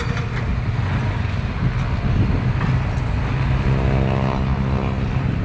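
Diesel engines of heavy construction machinery running, a steady low rumble. About three and a half seconds in, one engine's hum swells for a second or so and fades.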